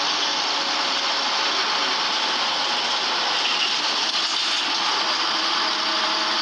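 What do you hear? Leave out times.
Volvo bus with Wright body heard from inside the saloon while under way: a steady drone of engine, drivetrain and road noise with a heavy hiss. Faint tones in it slowly rise and fall as the speed changes.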